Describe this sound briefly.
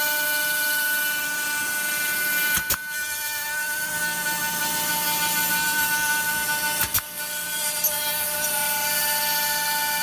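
Spindle of a home-built wood CNC router running with a steady high whine while the bit cuts letter outlines out of an MDF sheet, with cutting hiss underneath.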